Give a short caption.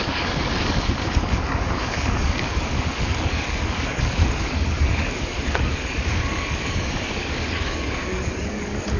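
Wind buffeting the microphone of a phone filming from a moving car, over the rumble of the car on the road.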